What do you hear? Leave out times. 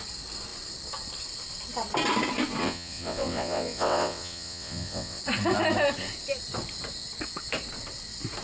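A steady, high-pitched insect chorus keeps up throughout.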